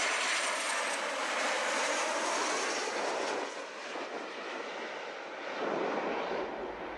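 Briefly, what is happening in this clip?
Jet noise from a Boeing 737 airliner passing low overhead on final approach.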